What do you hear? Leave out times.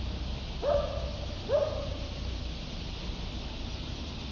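Massed chatter of a large flock of birds in a dense tree, heard as a steady high hiss of calls.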